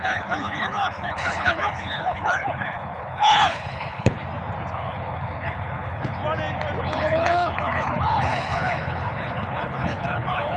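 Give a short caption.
Shouts and calls of footballers across outdoor pitches, mostly distant, with occasional thuds of a football being kicked.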